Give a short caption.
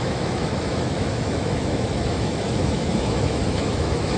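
Ocean surf breaking on a sandy beach.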